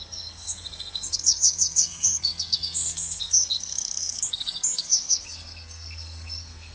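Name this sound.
bird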